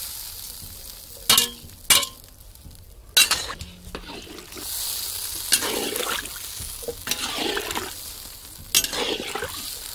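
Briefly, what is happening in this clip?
Metal spatula stirring koftas through thin gravy in an iron kadhai.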